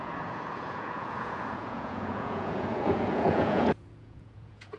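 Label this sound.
road traffic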